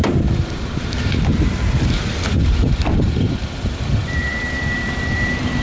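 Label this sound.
car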